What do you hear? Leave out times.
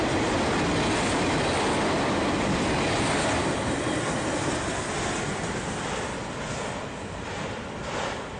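Freight train of autorack cars rolling past close by, its steel wheels running loud and steady on the rails.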